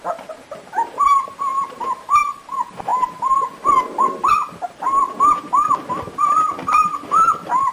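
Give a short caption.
Two-week-old German shepherd puppies whimpering and squeaking while they nurse.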